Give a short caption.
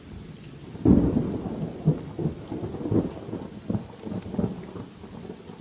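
Thunderstorm: steady rain with rolling thunder. Low rumbles run throughout.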